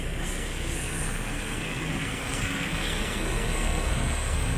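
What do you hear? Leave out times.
Steady low rumble of a motor vehicle against outdoor background noise.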